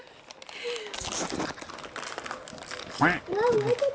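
Gift-wrapping paper rustling and crinkling as a present is unwrapped by hand, with a short laugh at the start and a brief voice about three seconds in.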